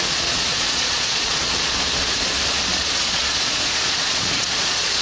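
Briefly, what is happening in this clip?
Heavy rain pouring steadily in a thunderstorm: an even, unbroken hiss with no single thunderclap standing out. A low hum from a nearby air conditioner unit runs underneath.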